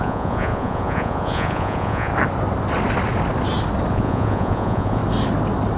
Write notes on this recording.
equipment used: Sound Devices Recorder, Colvert sur la rivière des Mille-îles à l'heure de pointe près de l'autoroute 15